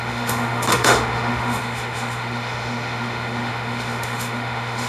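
A steady low electrical hum of room tone, with two short light taps a little over half a second in.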